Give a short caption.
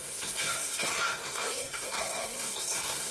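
Kitchen clatter: dishes and utensils clinking and knocking now and then over a steady hiss.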